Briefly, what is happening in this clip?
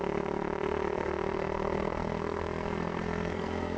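Motorcycle engine running while riding.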